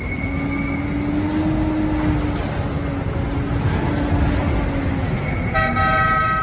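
Road traffic and heavy vehicle engines running in the street, with a vehicle horn sounding one loud blast about a second long, some five and a half seconds in.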